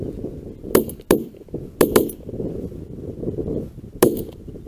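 Volley of shotgun shots from several hunters firing at geese: two shots about a second in, a quick pair a second later, and one more near the end, over low wind rumble on the microphone.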